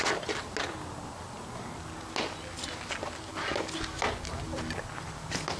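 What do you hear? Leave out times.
Fastpitch softball smacking into leather gloves during rise-ball pitching: a sharp pop several times, over low outdoor background noise.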